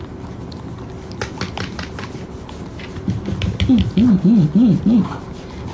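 Fingers scratching a long-haired dachshund's neck fur: a quiet rustle with faint scratchy clicks. From about the middle, a voice makes quick runs of short rising-and-falling hums, about four a second, twice.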